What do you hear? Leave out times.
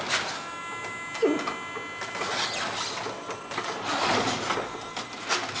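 Radio-controlled King Hauler dump truck driving, its small electric motor and gearbox whirring and swelling as it moves.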